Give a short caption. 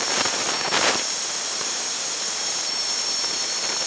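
Electric heat gun running.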